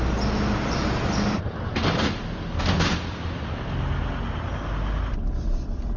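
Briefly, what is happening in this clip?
An old van's engine running as it drives through and out of a border vehicle-scanner hangar.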